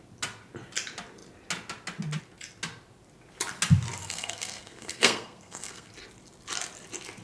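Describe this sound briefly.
Close-miked eating of fried chicken wings: wet chewing and lip-smacking with many sharp, irregular clicks.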